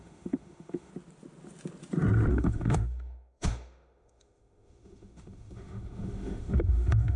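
Brush and dry bracken crackling, then a heavy rumble of movement through the cover, and a single sharp crack of a .410 shotgun shot just before three and a half seconds in, after which the sound drops away for a moment. Rustling through the undergrowth builds again toward the end.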